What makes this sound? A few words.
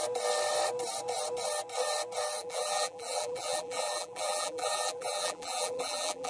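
wood lathe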